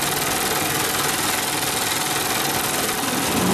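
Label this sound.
sewing machine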